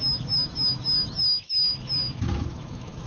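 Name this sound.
frying food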